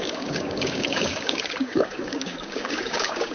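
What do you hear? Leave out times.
A small cloth towel being dipped and swished in seawater at the rock edge, with water splashing and trickling over the wash of the sea against the rocks.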